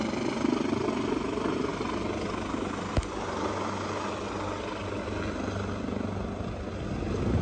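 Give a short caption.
Leonardo AW139 twin-turbine police helicopter descending, hovering low and touching down, its rotor and turbine noise loud throughout.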